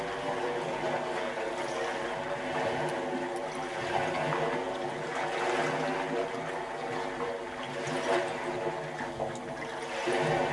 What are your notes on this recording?
Glass Tubes on the Peipsi shore: Estonia